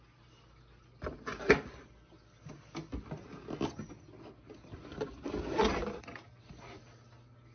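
Cardboard box and packaging being handled: a few sharp knocks and clatters, the loudest about two seconds in, then a longer rustling scrape around six seconds in.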